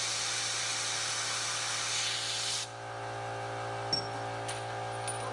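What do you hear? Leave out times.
Compressed air hissing from an air-compressor blow nozzle aimed at a fidget spinner to spin it up, in two long blasts, with a steady hum underneath.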